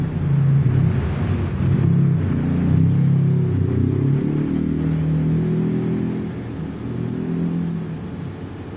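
A motor vehicle's engine running, its pitch shifting; it is loudest over the first six seconds, then eases off.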